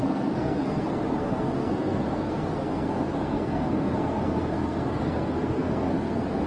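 Steady road noise inside a car cruising at highway speed: an even rumble of tyres and wind with a low engine hum underneath.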